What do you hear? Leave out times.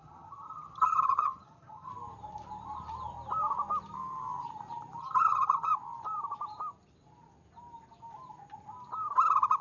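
Zebra dove (perkutut) singing.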